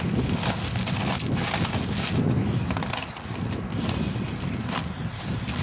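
Aerosol spray-paint can hissing in short repeated bursts as paint goes onto the side of a freight car, over a steady low rumble.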